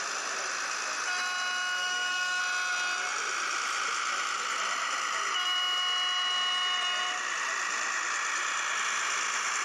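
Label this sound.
model train horn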